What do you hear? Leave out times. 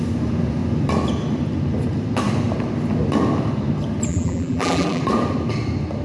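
Badminton rackets striking a shuttlecock during a rally.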